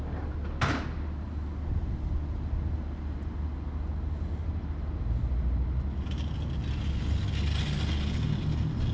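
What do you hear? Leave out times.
Steady low rumble of an idling diesel engine.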